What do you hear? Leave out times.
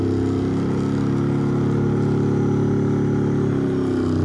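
Car engine held at high, steady revs during a tyre-smoking burnout.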